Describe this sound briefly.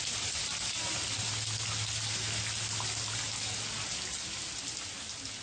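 Rain falling on muddy ground and a puddle. Many separate drops splash close by over a steady hiss.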